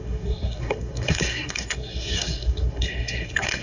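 Close-up chewing of food, with wet mouth clicks and smacks, the sharpest about one and a half seconds in and a cluster near the end, and soft breaths between them.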